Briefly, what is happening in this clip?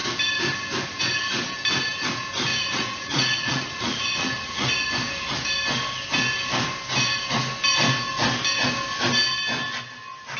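Steam locomotive working slowly.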